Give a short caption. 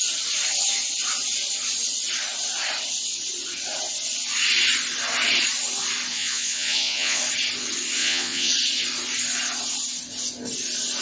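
Small gravity-feed paint spray gun on a compressed-air hose, hissing steadily as it sprays paint onto a wall.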